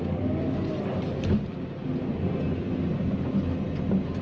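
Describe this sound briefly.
Tracked excavator's diesel engine and hydraulics running under load, heard from inside the cab, with a whine that rises and falls several times as the operator works the controls. Occasional knocks come from the bucket and thumb handling logs.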